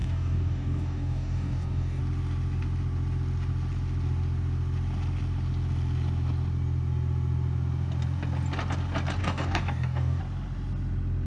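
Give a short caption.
Kubota KX040 mini excavator's diesel engine running steadily under hydraulic load as the grading bucket works soil.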